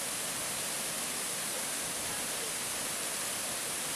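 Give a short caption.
Waterfall pouring down a rock face into a shallow, rocky pool: a steady, unbroken rush of water.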